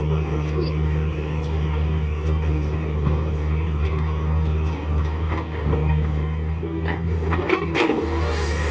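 Komatsu PC200 hydraulic excavator's diesel engine running steadily as the boom and bucket swing. About seven and a half seconds in, the bucket comes down on the loose soil with a few knocks and scrapes.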